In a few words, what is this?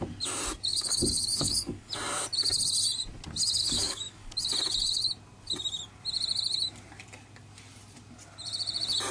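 barn owl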